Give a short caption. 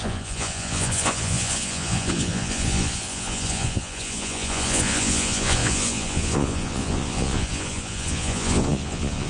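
Mountain bike riding fast down a dirt trail: a steady rush of wind on the microphone with knocks and rattles from the bike over bumps.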